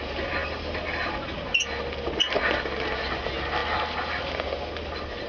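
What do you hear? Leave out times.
2008 Jeep Wrangler Unlimited (JK) crawling slowly over a rocky dirt trail, heard from low on its side: the steady low drone of its 3.8-litre V6 under many scattered sharp clicks and knocks from the tyres crunching over stones and the undercarriage rattling.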